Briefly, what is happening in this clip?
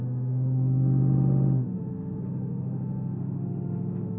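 Pickup truck's engine and road noise heard from inside the cab while driving.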